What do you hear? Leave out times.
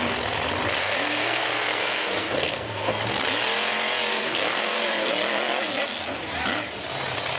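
Monster truck engines revving hard as the trucks race, their pitch rising and falling over and over.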